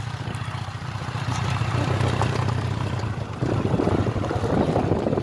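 Small motorcycle engine running steadily under two riders on a dirt track. From about three and a half seconds in, a louder, rough rumbling noise joins the engine hum.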